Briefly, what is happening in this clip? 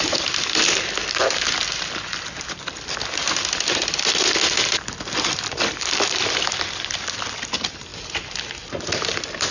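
Glossy white slime packed with small beads and confetti sprinkles being squeezed and kneaded by hand, giving a dense run of quick pops, crackles and crinkling clicks.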